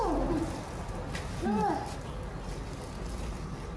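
Baby monkey giving two short pitched calls: a falling one right at the start and a brief arched one just under two seconds in.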